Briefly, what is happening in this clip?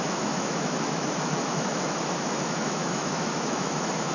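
Steady faint hiss of outdoor background noise.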